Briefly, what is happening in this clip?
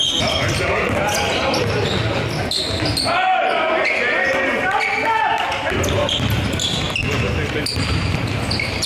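Basketball scrimmage on a hardwood gym floor: the ball bouncing and players and coaches calling out and chattering, all echoing in a large practice gym.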